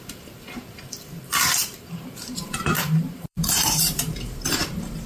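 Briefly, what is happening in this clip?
Close, quiet eating sounds: chewing and crunching of grilled pork salad and raw vegetables, with many small wet mouth clicks.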